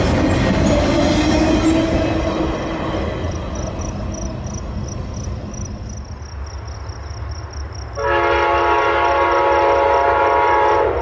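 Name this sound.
train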